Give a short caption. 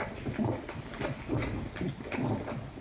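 Staffordshire bull terrier's wet mouth sounds just after giving birth.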